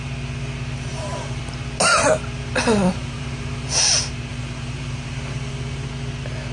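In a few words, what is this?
cough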